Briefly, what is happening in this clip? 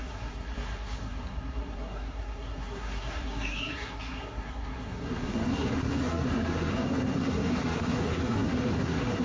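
Boat engine running steadily.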